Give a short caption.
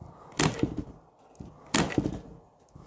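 Corded electric staple gun firing staples through wire screen into a wooden frame.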